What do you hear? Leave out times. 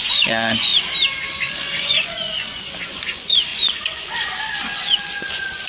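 Free-range native chickens calling.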